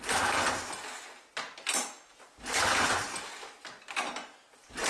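Recoil pull-starter on a Polaris snowmobile's 433 two-stroke engine being yanked four times. Each pull is a rasping whir of rope and a turning engine that fades out. The engine turns over without firing while oil is being cleared from it.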